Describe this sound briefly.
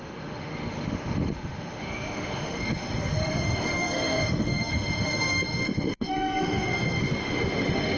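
JR Kyushu 885-series 'Sonic' electric express pulling out of the station. Its motor whine rises slowly in pitch as it accelerates, over the wheels' rumble and clatter on the rails, and grows louder as the cars pass close by.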